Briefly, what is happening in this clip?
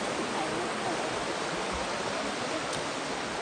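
Stream running over rocks, a steady sound of flowing water.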